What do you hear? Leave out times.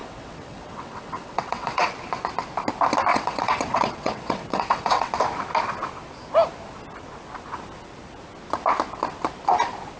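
Paintball markers firing in rapid strings of pops.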